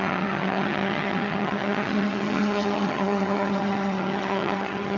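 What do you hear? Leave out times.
A pack of four-cylinder race cars running laps on an oval track. Several engines sound together, their pitch rising and falling, and the sound swells several times as cars pass nearer.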